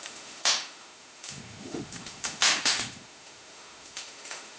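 Wood campfire crackling and popping: two loud, sharp pops about two seconds apart, the first just under a second in, with fainter ticks scattered around them.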